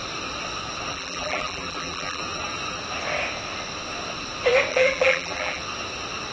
綠屋民宿, 桃米里 Nantou County - Early morning
Crowing sounds, Bird calls, Frogs chirping, Early morning
Zoom H2n MS+XY